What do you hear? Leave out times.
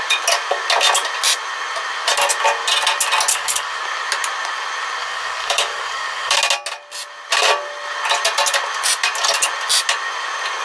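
Scattered, irregular metallic clicks and knocks of steel tools and parts being handled on a steel workbench, over a steady faint hum.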